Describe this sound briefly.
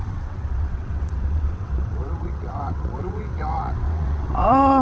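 Steady low outdoor rumble with a few sharp clicks scattered through it.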